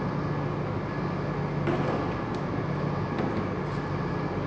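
A few light clinks of glass as beer is poured from glass bottles into beer glasses, over a steady background hum.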